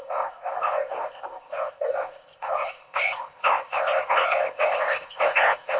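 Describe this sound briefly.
A pack of beagles baying as they run a rabbit's track.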